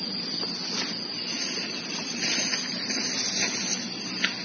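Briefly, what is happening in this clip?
Steady high-pitched drone of an insect chorus, unchanging throughout.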